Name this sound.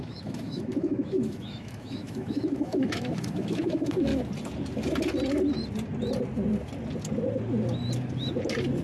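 pigeon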